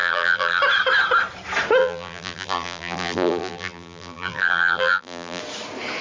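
Bathwater splashing and sloshing in a bathtub as a toddler thrashes about, mixed with the child's high excited squeals. The sound cuts off abruptly about four and a half seconds in, leaving quiet room noise.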